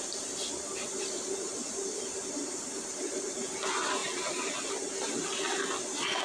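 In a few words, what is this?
finger in cornmeal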